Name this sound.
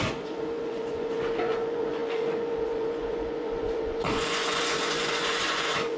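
arc welder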